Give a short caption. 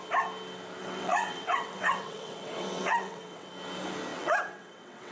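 A dog barking over and over at a running Hoover upright vacuum cleaner, whose motor hums steadily underneath. The barks come in quick runs of several at a time, with short pauses between runs.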